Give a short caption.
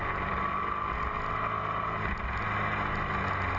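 250 cc sport motorcycle engine running under way, its pitch climbing and dropping several times as the rider accelerates and shifts gears. Wind rushes steadily across the bike-mounted microphone.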